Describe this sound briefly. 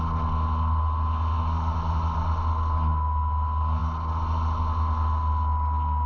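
Apprentice S 15e RC plane's electric motor and propeller in flight, picked up by the on-board camera: a loud, steady whine.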